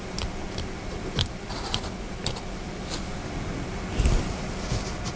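Small clicks, taps and scraping of metal and plastic parts as a 24BYJ48 stepper motor is pulled apart by hand, its steel can housing coming off the copper-wound stator coils. A slightly louder rustle about four seconds in.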